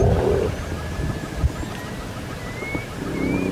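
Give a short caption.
African elephant calling.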